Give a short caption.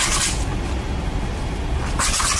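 Hand sanding the stacked leather edges of a stitched wallet with a small sanding block.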